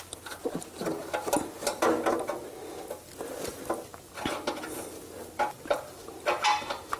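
Light metal clicking and scraping as an O2 sensor socket turns a loosened upstream oxygen sensor out of the exhaust by hand, with a louder click about one and a half seconds in and again near the end.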